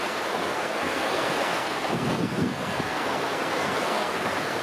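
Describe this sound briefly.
Shallow river running over a stony bed, a steady rush of water.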